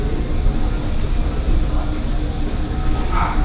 永安宮, 蘇澳鎮港邊里 - in front of the temple
In the square, in front of the temple, Hot weather, Traffic Sound, Birdsong sound, Small village
28 July 2014, 17:46